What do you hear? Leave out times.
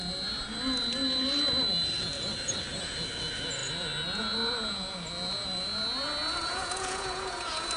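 Brushless 2200kv 540 electric motor and geared drivetrain of a GMADE BOM RC rock crawler whining, the pitch rising and falling with the throttle as the truck crawls over rock. A steady high-pitched whine sits underneath.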